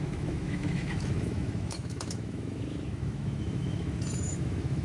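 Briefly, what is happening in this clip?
A steady low engine rumble.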